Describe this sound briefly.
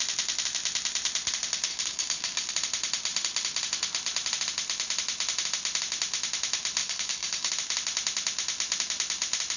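Spark gaps of a high-voltage supply firing continuously, the rapid discharges merging into a steady crackling buzz.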